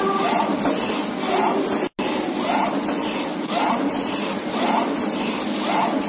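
BYC A3 UV flatbed printer printing: the printhead carriage shuttles back and forth, its drive whirring up with each pass about once a second, over a steady hum. The sound cuts out completely for an instant about one and a half seconds in.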